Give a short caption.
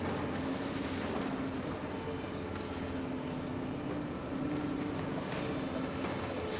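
Liebherr R 946 crawler excavator's diesel engine running with a steady drone under heavy machine noise, with a few knocks from the working machine.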